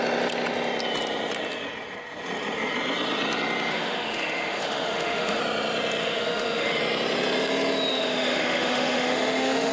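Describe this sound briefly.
Engine sound of a remote-controlled scale Caterpillar D9 bulldozer model running as it crawls through mud, a steady drone.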